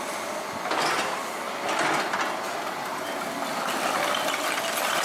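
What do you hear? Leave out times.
Liebherr crawler excavators running steadily while a bucket digs into brick demolition rubble.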